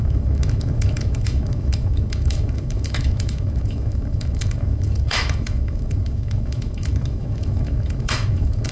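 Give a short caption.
Wood fire crackling in a tent wood stove.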